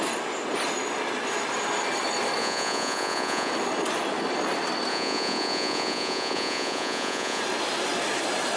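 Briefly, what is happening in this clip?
Passenger train coaches rolling slowly past at close range as the train comes into the station, wheels knocking over rail joints. Thin high-pitched wheel and brake squeals come and go as it slows.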